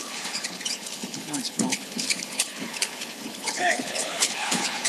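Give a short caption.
Badminton rally on an indoor court: repeated sharp racket hits on the shuttlecock and squealing shoe squeaks on the court floor, over crowd noise and shouts.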